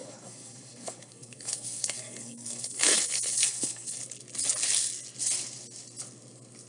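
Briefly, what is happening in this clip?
Packaging of a Topps Series 1 baseball card hobby box being torn open and crinkled by hand, in a series of short rustling bursts, over a steady low hum.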